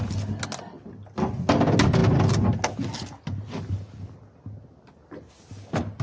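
Irregular knocks, thumps and rattles on a small boat's deck as a freshly caught black porgy is handled and picked up off the measuring ruler, busiest about one and a half to three seconds in.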